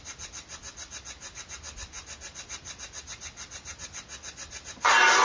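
Radio-sweep spirit box hissing in quick even pulses of static, about eight a second, with a louder burst of static about five seconds in lasting about half a second.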